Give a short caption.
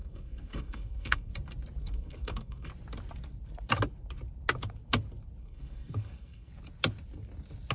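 Carbon fiber instrument cluster cover clicking and tapping against the hard plastic dash trim as it is pressed and worked into place. Sharp clicks come scattered throughout.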